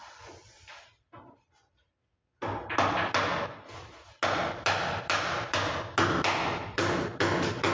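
Hand hammer striking high on a wall, a quick run of sharp blows at about three a second, starting about two seconds in after a near-silent pause.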